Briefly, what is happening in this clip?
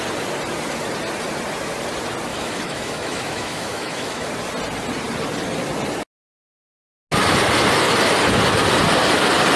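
Floodwater rushing through city streets, a steady noise of running water.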